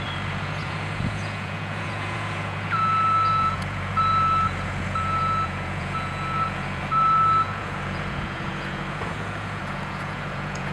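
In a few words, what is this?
backup alarm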